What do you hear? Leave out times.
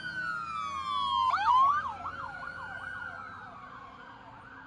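Fire apparatus sirens.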